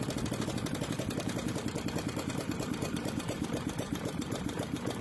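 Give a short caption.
Restored Bernard W 810 stationary engine running steadily and loudly.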